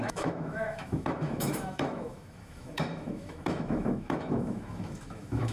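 Hand hammer blows on a building site at an uneven pace, about eight sharp strikes with a short ring after each and a pause of under a second near the middle.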